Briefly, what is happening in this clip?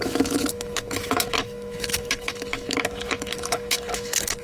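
A hot air gun's plastic housing being unscrewed and opened by hand: a run of small clicks, scrapes and rattles of screwdriver, screws and plastic parts.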